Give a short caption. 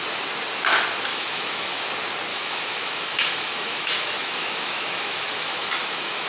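Stoeger Coach Gun, a 12-gauge side-by-side shotgun: several sharp clicks as it snaps on a round that won't fire (light primer strikes).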